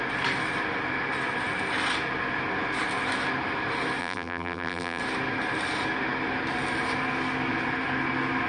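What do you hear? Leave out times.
Steady mechanical hum of running heat pump units, several held tones over a low drone.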